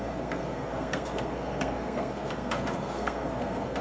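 Chalk tapping on a chalkboard while words are written: a run of sharp, irregularly spaced ticks, about three a second.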